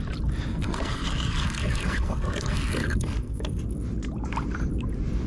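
Sea water lapping and splashing against a kayak's hull, with wind rumbling on the microphone and a few small ticks.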